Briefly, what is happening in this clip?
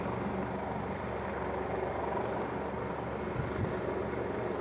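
AgustaWestland AW139 twin-turbine helicopter hovering low, its rotors and turbines running steadily.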